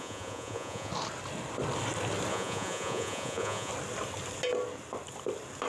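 Semolina halwa sizzling in a steel pot while a wooden spoon stirs it. From about two-thirds of the way in, the spoon knocks sharply against the pot's side, about twice a second.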